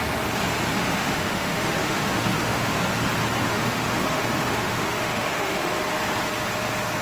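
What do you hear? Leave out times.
Robowash touchless car wash in its high-pressure wash: water jets from the gantry blasting against a car with a loud, steady hiss over a steady low machine hum.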